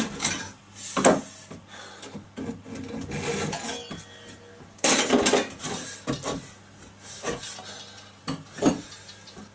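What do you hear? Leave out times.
Hand saw rip-cutting a wooden board into a bass neck blank, quick back-and-forth strokes.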